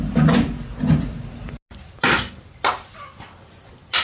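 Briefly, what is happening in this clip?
Insects trilling in a steady high drone, with occasional sharp knocks and clatters.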